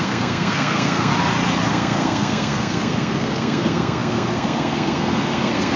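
Steady outdoor background noise with a distant motor engine running, its low hum becoming clearer about halfway through.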